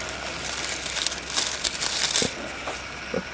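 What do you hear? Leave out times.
Dry leaf litter rustling and crackling as a birch bolete is picked by hand from the forest floor.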